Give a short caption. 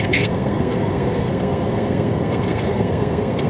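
Propane-fired melting furnace running, its gas burner giving a steady, low rushing noise.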